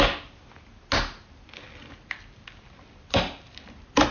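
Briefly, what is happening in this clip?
Fingers pressing into a thick gray slime studded with sprinkles and foam beads, giving six sharp pops as trapped air bursts out.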